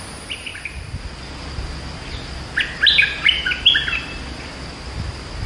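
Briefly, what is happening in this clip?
Nok dok taeng, the Thai cage songbird, calling: a fast run of sharp repeated notes that slows and spaces out, followed later by two short bursts of quick jumbled notes.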